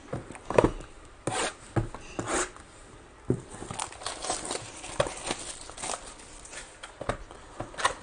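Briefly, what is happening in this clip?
Plastic shrink wrap torn and crumpled off a sealed trading-card box, with scattered taps and knocks of cardboard boxes being handled.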